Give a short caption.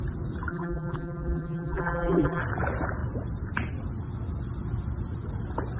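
Steady high-pitched chirring of an insect chorus, with a few brief handling noises on top.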